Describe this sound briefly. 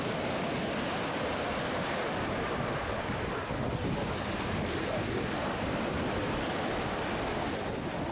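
Steady rushing of wind buffeting the microphone over choppy open water, with waves washing underneath.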